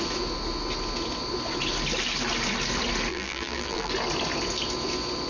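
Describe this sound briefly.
Saltwater poured off from a plastic livestock bag.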